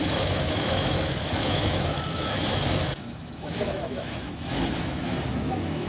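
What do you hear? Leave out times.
A motorcycle rickshaw's engine running while it is tried out after a clutch replacement.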